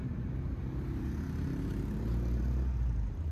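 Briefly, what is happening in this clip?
Street traffic.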